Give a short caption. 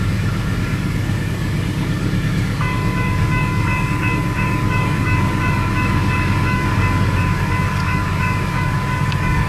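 Low, steady rumble of approaching GE diesel locomotives, growing slowly louder.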